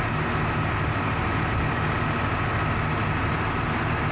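Fire engine's diesel engine idling steadily: an even low drone with a thin steady whine above it.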